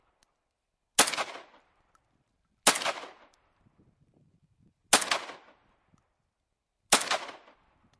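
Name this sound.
shotgun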